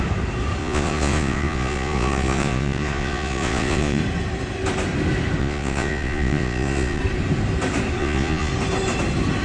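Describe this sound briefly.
Double-stack intermodal container well cars rolling past at close range: a steady, loud rumble of steel wheels on rail with a running clatter of clicks as the wheels cross rail joints.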